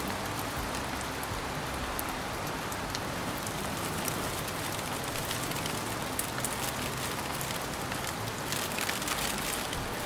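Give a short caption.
Steady rain falling.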